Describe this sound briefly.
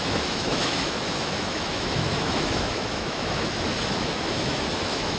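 Whitewater rapids rushing all around a raft as it runs through them.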